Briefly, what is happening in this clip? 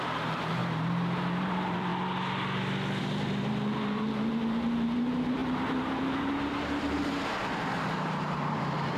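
BMW 540i (E34) 4.0-litre V8 engine pulling hard, its revs climbing steadily and falling back several times through the run, over tyre and road noise.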